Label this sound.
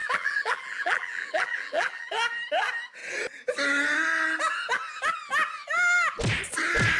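laughter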